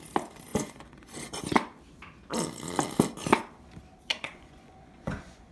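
A plastic ketchup squeeze bottle squirting into a glass bowl: several short, sputtering squirts with sharp clicks in between, then a few knocks as the bottle is handled and set down on the countertop.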